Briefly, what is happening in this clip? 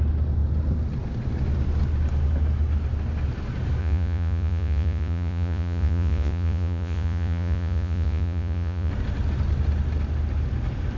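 Small motorboat's engine running at low speed, with wind buffeting the microphone in uneven gusts.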